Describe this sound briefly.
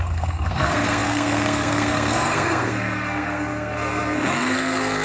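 Drag car's engine rumbling on the starting line.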